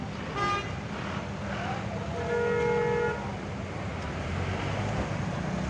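Car horns honking in stop-and-go street traffic over the low rumble of idling engines: a brief toot about half a second in, then a longer, louder horn blast held for about a second.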